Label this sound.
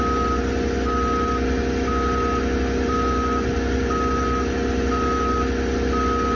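reverse alarm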